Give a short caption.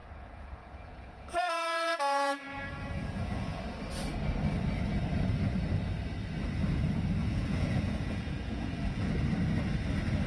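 Convoy of Class 66 diesel-electric locomotives running light.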